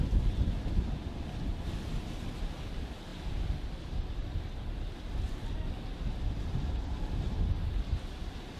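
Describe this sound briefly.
Wind buffeting the microphone on the open deck of a ferry at sea.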